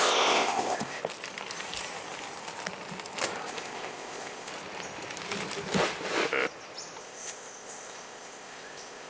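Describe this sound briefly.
A mountain bike passing close by on a dirt forest trail.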